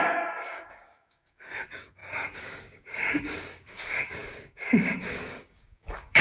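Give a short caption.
A man panting and breathing heavily in short, uneven breaths.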